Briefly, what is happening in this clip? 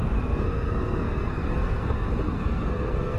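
V-twin motorcycle engine on the move, its note rising and falling several times as the throttle is rolled on and off through bends, under a steady rush of wind.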